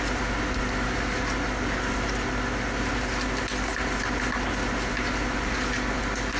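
A utensil stirring a thick, creamy dressing in a plastic mixing bowl: scattered light clicks and taps against the bowl, a few in quick succession about halfway through, over a faint steady hum.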